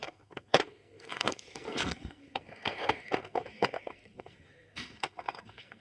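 Light clicks and taps of small plastic toy figures and pieces being handled and set down on a wooden table, with a soft rustle of handling about one and a half to two and a half seconds in.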